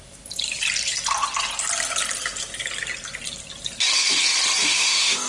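Water poured from a glass carafe into a glass tumbler, splashing and gurgling for about three seconds. About three and a half seconds in, a louder hiss cuts in for a second and a half. Then an espresso machine's pump hums steadily as coffee runs into a glass.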